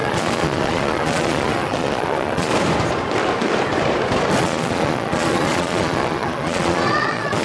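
Aerial firework shells bursting one after another, a sharp bang about once a second, over a continuous rumble and crackle of the display.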